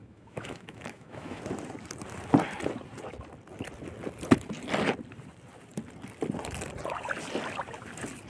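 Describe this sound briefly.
Handling of a wet nylon gill net at close range: irregular rustling and scraping of the net twine with some water sloshing, and a few sharp knocks.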